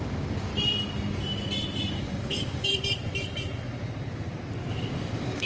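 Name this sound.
traffic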